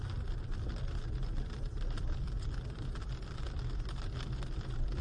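Car driving on a wet road in rain, heard from inside the cabin: a steady low rumble of engine and tyres, with many small ticks of rain on the windscreen.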